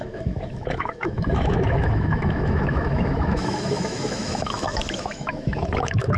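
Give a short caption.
Diver breathing through an Atomic scuba regulator, heard underwater.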